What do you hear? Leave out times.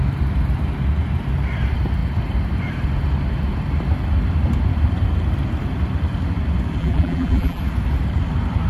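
Diaphragm pump running steadily, a continuous low hum, as it draws new power steering fluid out of the bottle through a clear hose.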